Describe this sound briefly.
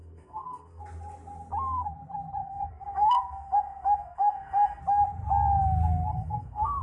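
Zebra dove (Bangkok-bred perkutut) cooing: several phrases of rapid staccato coos, each opening with a higher, rising note.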